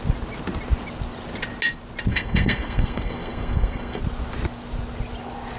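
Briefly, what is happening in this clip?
Irregular low thumps and knocks from a handheld camera being moved and handled.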